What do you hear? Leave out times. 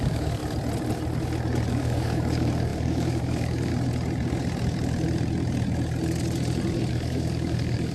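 Farm tractor engine running steadily while it drives a bush hog (rotary cutter) through dry grass, getting slightly quieter as it moves away.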